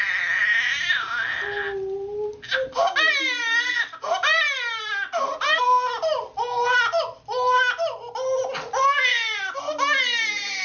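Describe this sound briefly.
Infant crying hard after her first vaccination shots.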